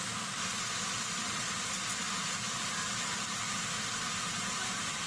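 Broccoli and egg stir-fry sizzling in a wok: a steady hiss over a low, even hum.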